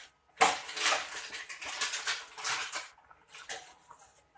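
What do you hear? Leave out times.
Large wrapping leaves rustling and crinkling in irregular bursts as they are folded by hand around a lump of rice.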